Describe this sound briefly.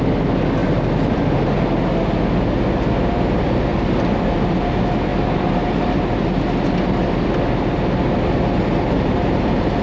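Scania truck's diesel engine running steadily on the move, with tyre and road noise, heard inside the cab.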